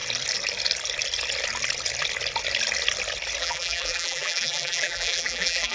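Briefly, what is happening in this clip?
A small mountain stream running and splashing over rocks: a steady, even rush of water.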